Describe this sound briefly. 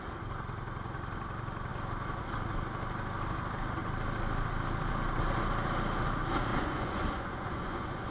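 A vehicle engine running steadily at cruising speed with road and wind noise.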